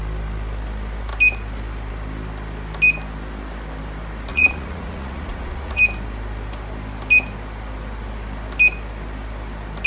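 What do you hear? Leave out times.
Control-panel beeper of an MLGB black garlic fermenter giving eight short, identical high beeps, one for each button press, as the temperature and hours are set.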